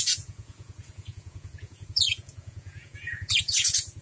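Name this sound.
budgerigar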